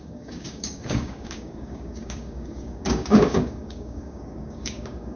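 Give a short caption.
A few light clicks and knocks of a bottle being handled, and red wine vinaigrette poured in a thin stream into a small bowl of dressing.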